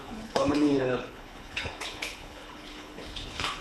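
Dishes and glassware clinking and knocking against each other and the counter as they are handled, with several sharp clinks about two seconds in and another near the end.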